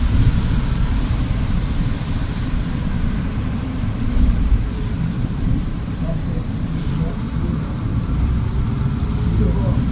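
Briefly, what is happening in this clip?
Cabin noise inside a Solaris city bus driving on a rain-soaked road: a steady low rumble from the drive and tyres on the wet surface.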